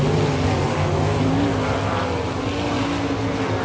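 Several winged sprint cars' V8 engines running at racing speed around a dirt oval, a loud continuous engine din whose notes waver up and down in pitch.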